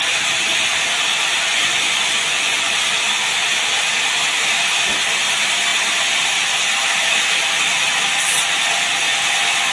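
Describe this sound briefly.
Sawmill saw running steadily.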